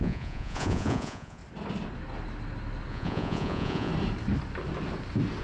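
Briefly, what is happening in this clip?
Truck hauling a fully loaded shipping container on a trailer, pulling away slowly with its engine running at a low steady rumble.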